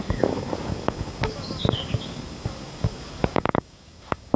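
Sharp clicks and taps from handling the camera, scattered about one every half second, with a quick cluster of them about three seconds in. Faint outdoor background underneath.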